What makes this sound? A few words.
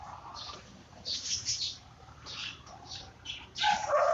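bird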